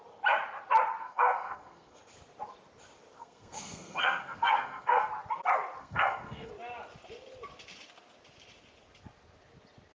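A dog kept caged all day barking in short repeated bursts, about three barks near the start and then five more a few seconds later, each roughly half a second apart.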